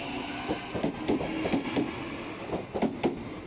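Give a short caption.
Shizuoka Railway 3000-series electric train accelerating past close by. A motor whine rises slowly in pitch.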